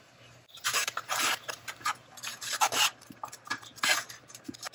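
Metal spoon stirring milk powder into hot milk and ghee in a cooking pan, scraping against the pan in quick, irregular strokes that start about a second in.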